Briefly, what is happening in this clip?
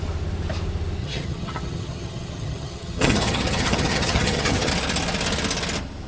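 A steady low machine hum.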